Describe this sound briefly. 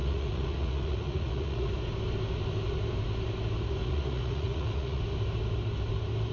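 Steady in-flight cockpit noise of a Learjet 60XR on short final approach: an even rumble of airflow and engine hum with a constant low drone, unchanged throughout.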